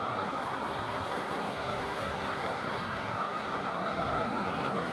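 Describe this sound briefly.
Long freight train of mixed wagons rolling past on the main line, a dense steady rolling noise with a high steady tone over it that slowly drifts down in pitch.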